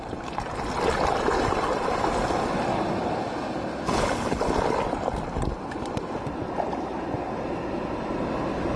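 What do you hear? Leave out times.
Rough ocean surf washing over and around a camera at the waterline: continuous sloshing water, with several louder surges as waves break over it.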